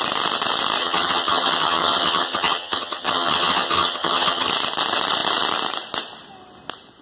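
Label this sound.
firework fountain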